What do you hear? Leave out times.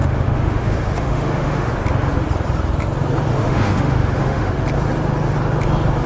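Wind rushing over the rider's camera microphone with a small motorcycle engine running underneath while riding along a road, with road and traffic noise.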